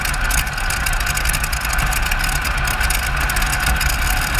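Rolls-Royce Griffon V12 aero-engine power plant of a heavy modified pulling tractor idling steadily after the pull, heard close up from on board.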